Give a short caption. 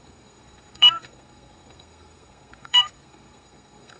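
Keypad tones of a GE 900 MHz cordless phone handset as a number is dialed.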